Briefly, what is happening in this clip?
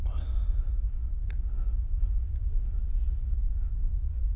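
A steady low rumble.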